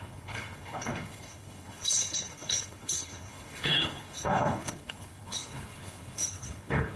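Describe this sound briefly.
Small plastic roller cat toy rattling and clinking in irregular bursts as a kitten bats and pushes it along the carpet, some knocks with a short high ring.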